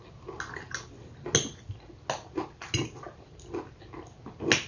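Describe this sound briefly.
A person eating at close range.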